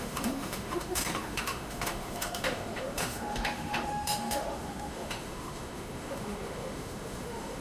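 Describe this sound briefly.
Yakisoba noodles and okonomiyaki sizzling on a hot iron teppan griddle.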